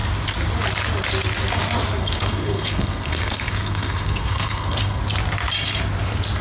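Metal spoons and forks clicking and scraping against plates and a glass bowl as people eat, with one louder ringing clink about five and a half seconds in, over a low steady hum.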